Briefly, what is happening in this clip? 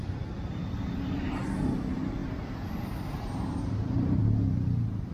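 Motor vehicle engine running in road traffic.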